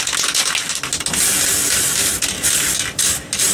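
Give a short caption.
Aerosol spray paint can hissing in rapid short bursts.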